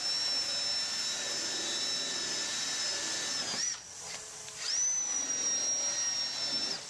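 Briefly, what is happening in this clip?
Cordless drill spinning a foam pad against a plastic headlight lens to take off the yellowed surface: a steady high-pitched whine.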